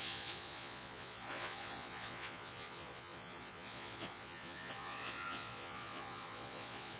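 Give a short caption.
Insect chorus: a steady, high-pitched drone that slowly dips and swells.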